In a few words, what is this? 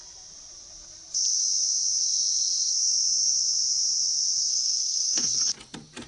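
insects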